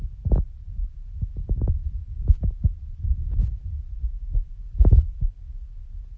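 Tennis balls struck with racquets during a grass-court rally, heard as several sharp pops a second or two apart over a low, throbbing rumble of wind buffeting the microphone.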